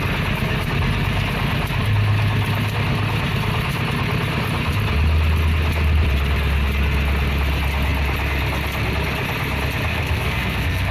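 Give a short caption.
Stationary diesel engine running steadily and noisily, powering a Ferris wheel ride through a V-belt and pulley drive.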